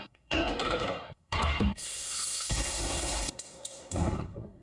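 Water running from a tap into a cooking pot, filling it for the first step of boiling. The steady rush of water lasts about two seconds midway through.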